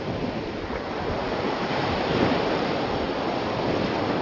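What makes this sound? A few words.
ocean waves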